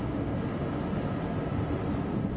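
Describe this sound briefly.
Interior of a Budd R32 subway car, heard from the front window: a steady electrical hum with constant tones while the train stands still.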